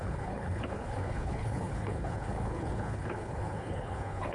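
Bajaj four-stroke auto rickshaw driving through heavy rain, heard from inside the cab. The engine's steady low hum runs under the hiss of rain and tyres on the flooded road. A light click comes about every second and a quarter.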